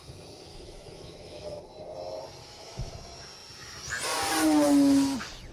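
Explorer BF 4-metre electric sailplane making a fast pass: a rushing whistle swells about four seconds in and drops in pitch as it goes by.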